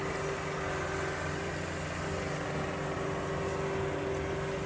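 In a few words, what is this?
house tug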